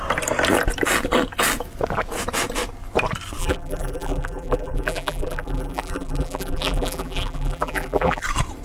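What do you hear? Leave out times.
Close-up chewing and crunching of ice, a dense run of crisp cracks and crunches as chunks bitten from a block of ice frozen in a water bottle are ground between the teeth.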